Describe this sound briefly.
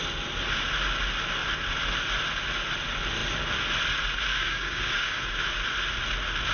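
ATV riding at road speed: steady engine rumble under loud wind rush on the microphone.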